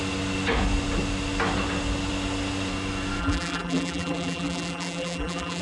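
Portable trolley bucket milking machine's vacuum pump running with a steady hum while milking a freshly calved cow for her colostrum. Two sharp knocks come early in the first two seconds.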